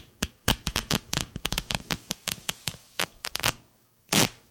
Sound effects > Objects / House appliances
Ripping Fabric, Tearing by hand
Tearing fabric apart by hand.
tearing, ripping, clothing, fabric, destruction, foley